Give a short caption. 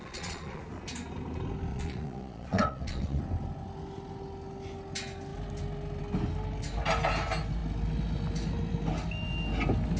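Diesel engine of a compact track loader running and changing revs.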